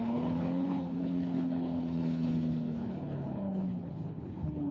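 Nissan 370Z's 3.7-litre V6 engine under way, its note rising over the first second, holding steady, then dropping off about three seconds in.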